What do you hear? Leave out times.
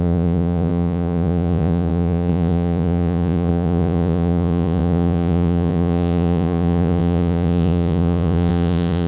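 Helicopter engine and rotor droning steadily, heard from inside the cabin as it flies low and climbs.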